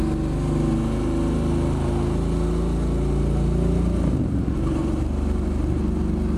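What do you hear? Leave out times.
Suzuki V-Strom 650's V-twin engine running under way, its engine speed rising and falling repeatedly, with road and wind noise.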